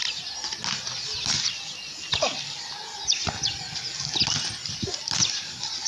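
A football being kicked and headed back and forth on grass: a string of sharp thuds at irregular intervals, about five clear strikes.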